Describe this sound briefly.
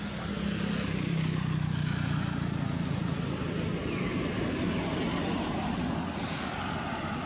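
Outdoor ambience.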